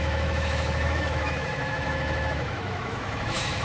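Front-loader garbage truck's engine idling steadily, with one short hiss of air near the end, as from the air brakes.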